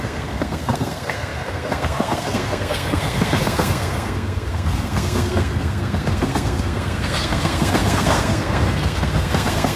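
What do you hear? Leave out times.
Intermodal freight train cars rolling past.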